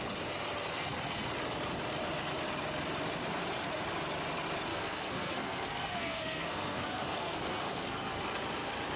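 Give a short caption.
Racing kart engine running hard on track, its pitch sliding down and back up several times as it slows for corners and accelerates out, over a steady noise of wind and track.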